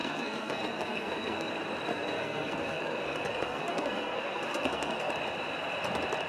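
A 0 gauge model diesel locomotive and its coaches rolling along the track, with a continuous rumble of wheels and scattered small clicks over the rail joints. A steady high-pitched squeal runs over it.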